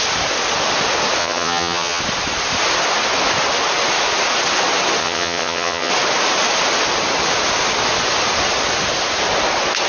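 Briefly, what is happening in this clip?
A wooden tent stake being hammered into the ground.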